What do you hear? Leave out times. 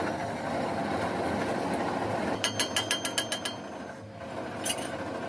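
Metal clicks and knocks as a crankshaft is fitted and clamped in a lathe chuck.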